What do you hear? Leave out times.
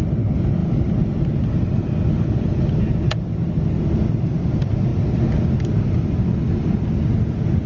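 Steady low drone inside the economy cabin of a Boeing 747-8 airliner.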